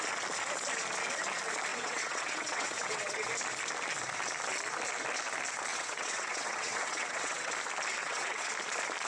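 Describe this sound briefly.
Theatre audience applauding.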